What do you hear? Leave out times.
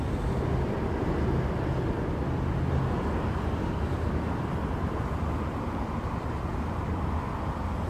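Range Rover Velar's diesel engine idling steadily, a continuous low rumble.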